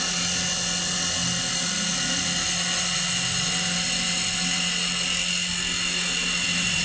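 CNC wood turning lathe cutting a spinning wooden spindle into a baluster: a steady machine whine with several high tones over the noise of the cut. The sound changes abruptly near the end.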